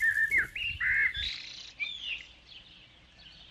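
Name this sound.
bird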